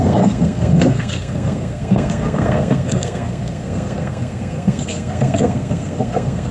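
Tractor engine running steadily, with a few short knocks and clatters over it.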